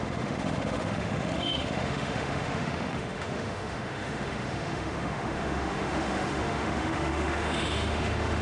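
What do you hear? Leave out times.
Steady road traffic noise with engines running.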